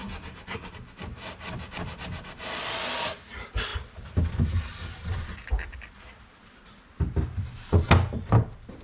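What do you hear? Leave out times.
Sandpaper on a hand sanding block rubbing over a wooden door panel, in quick back-and-forth strokes with brief pauses.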